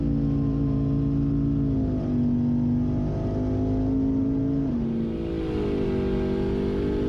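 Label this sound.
truck engine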